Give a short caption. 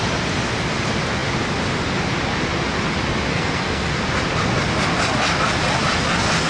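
Double-headed R class Hudson steam locomotives working a heavy train past, a steady noise of exhaust and rolling stock.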